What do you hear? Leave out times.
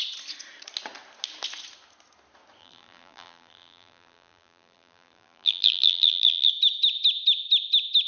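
Duckling peeping.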